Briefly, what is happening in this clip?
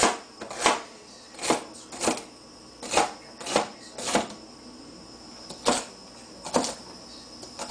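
Chef's knife chopping celery stalks on a plastic cutting board.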